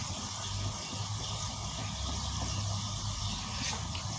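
Asado sauce simmering in a wok with a steady bubbling hiss while a spatula stirs it.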